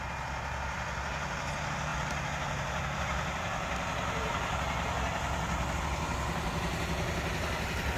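Diesel engine of a road-rail truck running as it hauls three hopper cars along the track, a steady low rumble under the hiss and rattle of the cars rolling on the rails, growing slowly louder as they pass.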